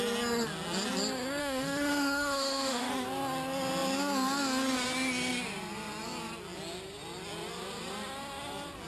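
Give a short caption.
Small two-stroke petrol engines of several large-scale (1/5) RC cars revving up and down as they race. The pitches overlap and keep climbing and dropping with throttle changes through the corners.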